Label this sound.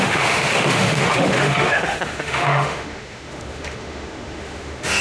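machinery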